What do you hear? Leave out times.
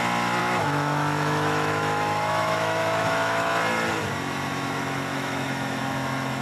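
Porsche 718 Cayman GT4 Clubsport's flat-six racing engine heard from inside the cockpit.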